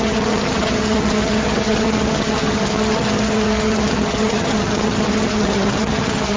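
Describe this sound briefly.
Quadcopter's four EMAX MT2204-2300KV brushless motors and 5040 propellers buzzing loudly in flight, a steady pitched drone over a hiss of air, while the quad holds a steady throttle under GPS return-to-home.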